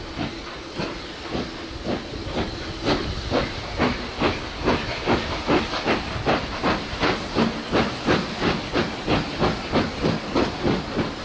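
Steam locomotive exhaust chuffing in regular beats as the engine gathers speed. The beats quicken from about two to about three a second and grow louder, then ease off just before the end.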